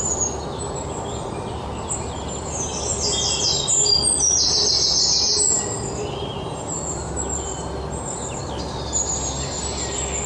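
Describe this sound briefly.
Outdoor ambience of birds chirping, short high calls repeating.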